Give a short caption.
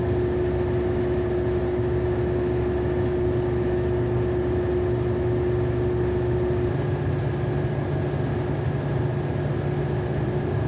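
A steady machine hum with a constant tone.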